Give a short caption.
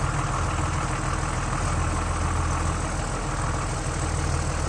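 Diesel engine of a Renault 4x4 truck running steadily at low revs as the truck crawls over a mound, twisting its chassis.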